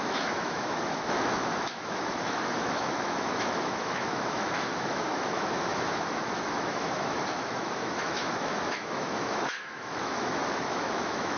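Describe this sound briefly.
Mountain river rushing through white-water rapids over boulders: a loud, steady rush of water.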